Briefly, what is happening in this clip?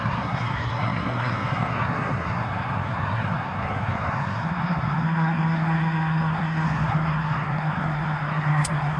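Steady outdoor background noise with a low hum.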